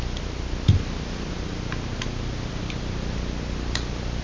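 A few scattered, sharp metal clicks and taps as a small-engine carburetor and a socket wrench are handled, with a soft thump about a second in, over a steady low hum.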